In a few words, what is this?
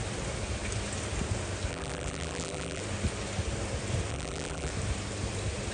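water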